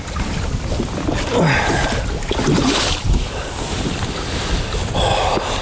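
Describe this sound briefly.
Wind buffeting the microphone on an open boat.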